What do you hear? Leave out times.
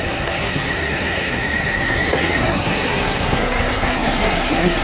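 Steady vehicle running noise, a low hum under an even noisy bed, fading in slowly and growing a little louder, with faint bird chirps high above it.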